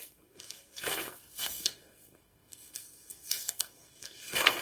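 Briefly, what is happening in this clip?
Pages of a glossy printed catalogue being turned and smoothed by hand: several short, faint paper swishes and rustles with quiet gaps between them.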